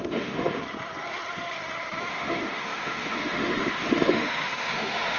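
Remote-control fishing boat's motor running with a steady whine while the boat pulls against a hooked fish.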